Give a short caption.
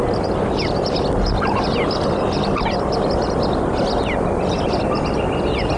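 Outdoor ambience at a bald eagle nest.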